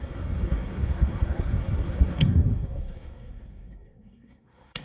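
Ignition key on its tag jangling in a newly installed ignition switch, over rumbling handling noise, with a sharp click about two seconds in and another near the end.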